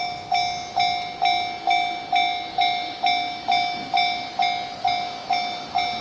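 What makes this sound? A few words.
level crossing bell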